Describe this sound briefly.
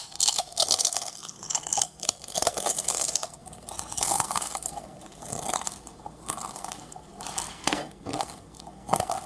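Close-miked crunching of tortilla (nacho) chips being bitten and chewed.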